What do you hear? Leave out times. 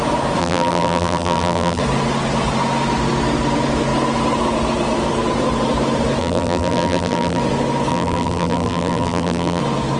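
An engine running steadily with a constant hum; it starts suddenly just after the opening.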